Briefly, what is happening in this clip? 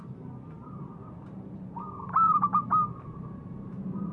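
Zebra dove (perkutut) cooing.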